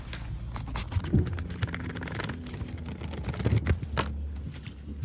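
Handling noise from a plastic Blu-ray case and its cardboard box: a run of light clicks, taps and scrapes, with two sharper knocks, one about a second in and one near four seconds.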